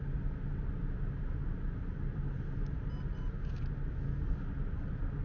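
Steady low background rumble, with a few faint light clicks about three seconds in.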